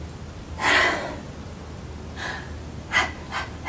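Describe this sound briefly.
A woman imitating a dog with her breath.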